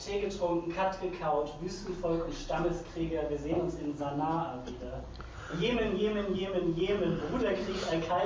The fourth synergeitic symposium this year held at DER KANAL. Here we can present, alas, but one of the plentiful literary fruit: Niklas is reading out a letter from Rudyard Kipling to Bud Spencer, taken from the abundant correspondence of these two modern heros.
Berlin, Germany, 22 August 2010